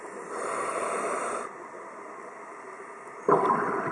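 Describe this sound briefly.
Scuba diver's breathing through a regulator, heard underwater.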